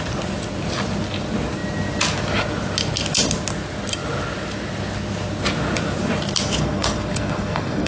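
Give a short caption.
Plastic LEGO bricks clicking and snapping together as they are pressed on and fitted by hand, in scattered, irregular sharp clicks.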